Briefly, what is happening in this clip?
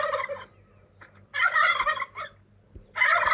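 Tom turkey gobbling.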